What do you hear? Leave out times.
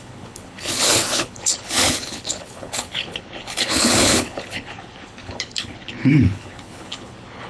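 A person slurping and chewing instant tom yum noodles: about four long, airy slurps, with wet chewing and small mouth clicks in between.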